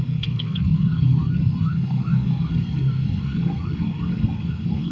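A steady low rumble, with a chirping call repeated over it about two to three times a second, each chirp rising and then falling.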